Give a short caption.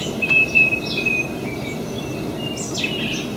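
Songbirds chirping and trilling in the background, many short calls, over a steady low background noise.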